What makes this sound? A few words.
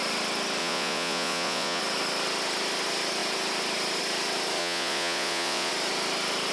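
lawn tractor engine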